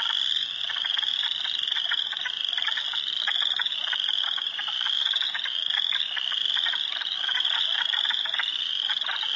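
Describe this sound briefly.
A dense swamp chorus of spring peepers, many frogs overlapping in a steady stream of short, high, rising peeps. Beneath them runs a lower layer of rapid clucking and trilling from wood frogs and chorus frogs.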